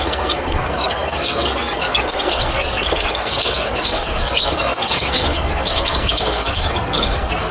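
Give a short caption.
Songbirds chirping and twittering continuously in quick, high runs of notes over a steady background hiss.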